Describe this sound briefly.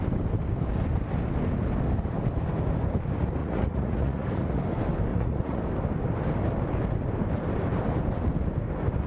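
Steady wind rushing over a motorcycle-mounted camera's microphone while riding at road speed.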